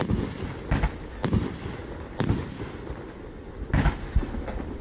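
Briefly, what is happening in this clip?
A Danger Doll Fireworks Sky Monster 10-shot firework cake firing its shots one after another.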